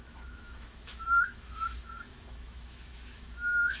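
A person whistling short notes at one pitch, each ending in a slight upward flick. A faint held note opens it, a few short notes come from about a second in, and a longer rising note comes near the end. A short sharp noise is heard about a second in and again near the end.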